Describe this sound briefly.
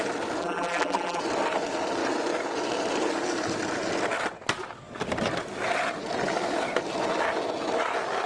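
Skateboard wheels rolling on asphalt, a steady rumble.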